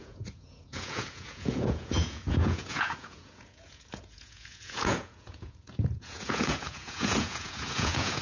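Thin black plastic bag wrapping crinkling and tearing as it is cut with scissors and pulled open by hand, in irregular bursts with a sharp crack about four and a half seconds in and denser crinkling after that.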